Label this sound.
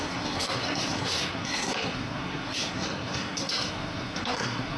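paper rustling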